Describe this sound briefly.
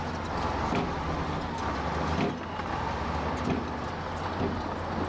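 Heavy diesel engines of dump trucks and a crawler bulldozer running steadily, with scattered knocks and clatter of rock and soil falling.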